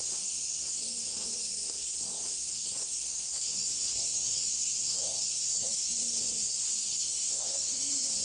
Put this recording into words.
at the park entrance, Cicadas cry, Footsteps, Pebbles on the ground, Zoom H2n MS+XY